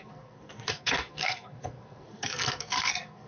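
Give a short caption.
Chef's knife slicing through celery sticks onto a wooden chopping board, each cut a crisp crunch with a knock of the blade on the board.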